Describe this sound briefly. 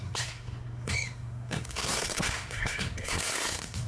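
Consumer aerial fireworks going off in quick succession: a long run of sharp bangs and crackling pops with hissing launches in between.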